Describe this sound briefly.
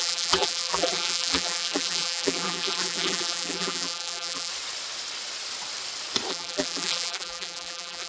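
Chili sauce sizzling in a steel wok as a metal ladle stirs it.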